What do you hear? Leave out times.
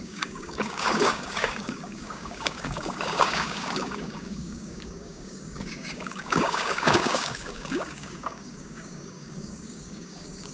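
Water splashing and sloshing in four short bursts over a steady low background hum.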